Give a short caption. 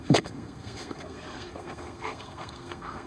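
A dog panting.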